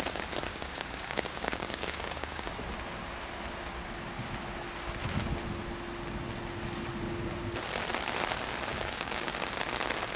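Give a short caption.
Steady rain falling and pattering on surfaces, an even hiss.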